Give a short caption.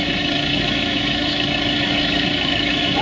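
Two CFR Class 060-DA (LDE2100) diesel-electric locomotives approaching at a distance, their Sulzer diesel engines running with a steady hum.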